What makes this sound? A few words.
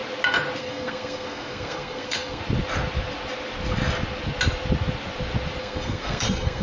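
bench vise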